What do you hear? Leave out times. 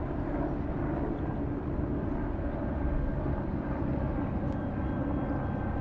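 Steady low rumbling noise, strongest in the bass, with a faint hiss above it.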